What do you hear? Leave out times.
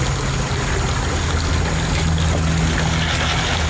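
Water trickling and splashing steadily in a tiered stone garden fountain, over a steady low rumble.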